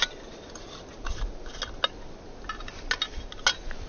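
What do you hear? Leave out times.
Small camp-cooking gear being handled: scattered clicks and clinks.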